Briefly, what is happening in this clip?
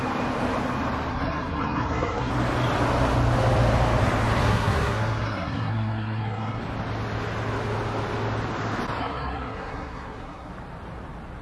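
Road traffic.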